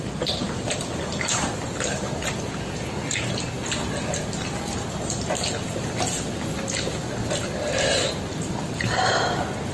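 Close-up eating sounds: chewing and small wet mouth clicks while rice and vegetable curry are mixed and eaten by hand.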